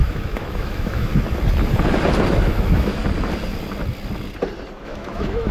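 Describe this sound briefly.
Specialized Turbo Levo electric mountain bike riding down a dirt trail: tyres rolling over the ground and the bike rattling over bumps, with wind rumble on the microphone.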